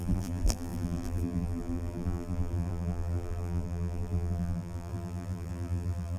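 A sailing yacht's inboard engine running steadily at low revs, a continuous low rumble, with a sharp click about half a second in.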